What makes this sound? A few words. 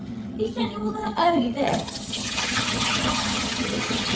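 water tap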